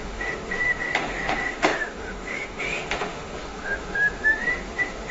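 A person softly whistling a tune: short held notes with a few rising slides. About four sharp clicks, likely a computer mouse, come between about a half and three seconds in.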